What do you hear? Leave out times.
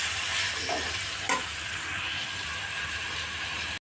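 Chopped vegetables sizzling in hot oil in a stainless steel kadhai as they are stirred and tossed with a slotted metal spatula, with a few sharp clicks of the spatula against the pan.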